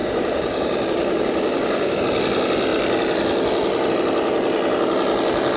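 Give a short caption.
Radio-controlled MAN 6x6 truck towing a loaded lowboy trailer, its engine and drivetrain running steadily under load.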